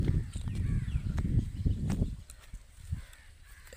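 A low rumble with a few faint bird calls over it; the rumble drops away a little past halfway.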